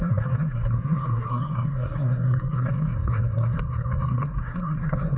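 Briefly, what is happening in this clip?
Onboard sound of a small electric Power Racing Series car racing: its motor and drivetrain make a steady drone with a constant whine, over a rumble of the wheels and chassis on asphalt.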